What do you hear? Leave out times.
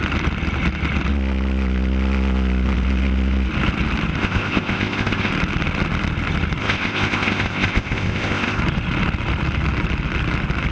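Racing kart engine running at speed on track, heard from an onboard camera.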